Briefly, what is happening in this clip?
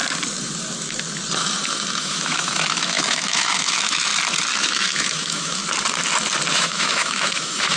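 Small fire of dry twigs crackling under a frying pan, a dense run of sharp pops.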